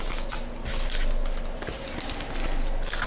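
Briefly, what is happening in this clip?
Trading cards being handled at a table: cards sliding and flicking against each other, with many scattered sharp clicks and rustles.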